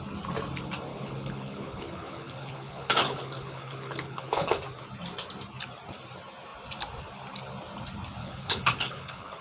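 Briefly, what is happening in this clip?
Green mussel shells clicking and clinking against one another and against a stainless steel bowl as they are picked out and pried open by hand. The sharp clicks come scattered and irregular, over a steady low hum.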